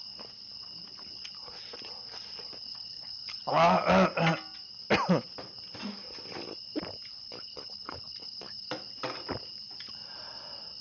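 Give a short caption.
Crickets chirring steadily at two even high pitches, with scattered clicks of utensils on the griddle pan.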